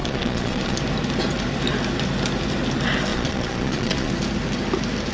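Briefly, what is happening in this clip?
Oil sizzling steadily around breaded vegetable cutlets shallow-frying in a pan, with scattered small pops.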